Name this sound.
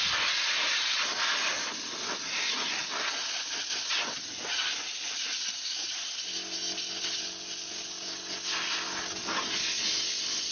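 air blow gun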